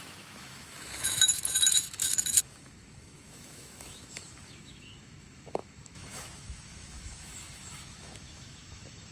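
Tent fabric rustling and flapping loudly as it is shaken out and spread over grass, for about a second and a half shortly after the start. Then soft handling rustles as the tent is pegged down, with one brief chirp near the middle.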